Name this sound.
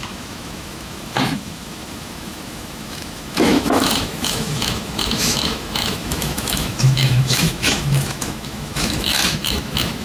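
keyboard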